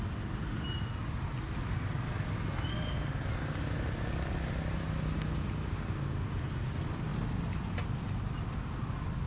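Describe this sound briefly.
Steady street traffic noise: a continuous low rumble of passing road vehicles.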